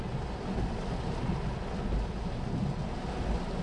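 Heavy rain drumming steadily on a car's windshield, heard from inside the cabin, with a deep low rumble underneath.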